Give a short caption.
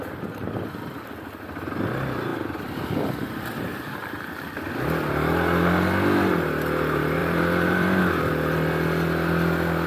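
Hero Xpulse 200 4V's single-cylinder engine running as the motorcycle is ridden over a rough dirt trail, with clatter and knocks.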